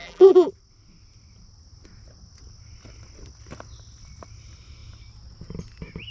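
A steady, high insect chorus of crickets shrilling without a break. A short, loud, high cry cuts across it just under half a second in, and there are faint clicks of handling.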